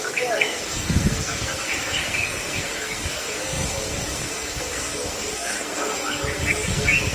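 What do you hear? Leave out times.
Woodland ambience.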